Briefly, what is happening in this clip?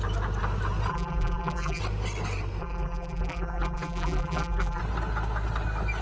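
Heavy diesel engine of the earthmoving machinery running steadily.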